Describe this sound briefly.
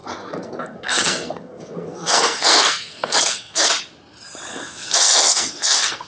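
Die grinder with a burr cutting away a plastic ridge in a dirt bike's battery box.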